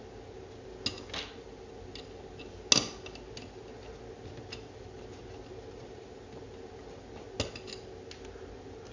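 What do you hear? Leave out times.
A few sharp metal clicks and clinks as a wall outlet's strap and mounting screw knock against an old metal electrical box.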